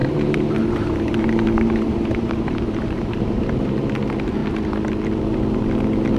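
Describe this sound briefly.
Motorcycle engine running at a steady pace while riding in rain.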